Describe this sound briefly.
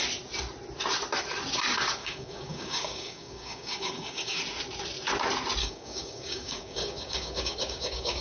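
Paper backing being peeled off an adhesive magnetic sheet while gloved hands lay and press the sheet onto an aluminium printer bed. Faint rustling and rubbing.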